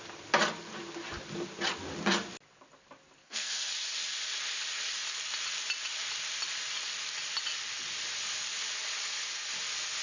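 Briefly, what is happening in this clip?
A few light clinks of spoon and bowls. After a short gap, a wide pan of food sizzles steadily, frying over the stove while it is stirred with a spoon.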